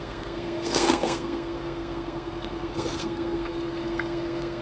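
A person slurping udon noodles off chopsticks: a noisy slurp about half a second in, lasting about half a second, and a shorter, softer one about two and a half seconds in.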